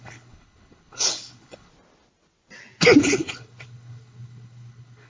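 A sudden, forceful burst of a person's voice about two and a half seconds in, with a shorter breathy rush just over half a second in, over a faint steady low hum.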